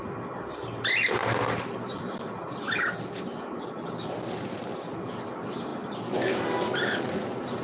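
Caged parrots, their feathers wet from a shower: a short, loud flurry of wing flapping about a second in, then a few short chirps.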